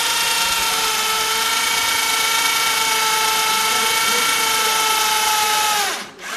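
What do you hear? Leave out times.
Handheld electric drill running steadily as it bores a hole into the base of a Christmas tree trunk. Its whine sags slightly in pitch.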